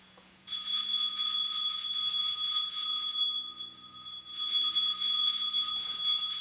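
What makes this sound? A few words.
altar bell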